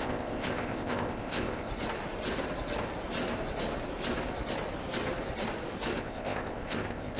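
Bancroft Mill's cross-compound horizontal steam mill engine running at steady speed. Its machinery makes a steady clatter with a sharp click about once a second and softer ticks between, a rhythm that keeps time with the engine's slow turning.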